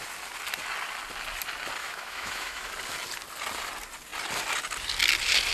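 Crunching in snow: footsteps, with the scrape and rustle of dead branches being hauled across the snow growing louder over the last second and a half.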